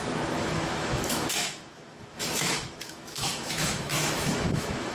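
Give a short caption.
A melamine-faced particleboard template being worked loose and lifted off a wooden table top.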